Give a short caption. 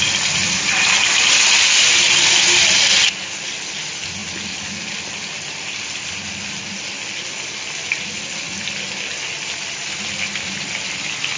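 Fish sizzling as it shallow-fries in hot oil on a tawa.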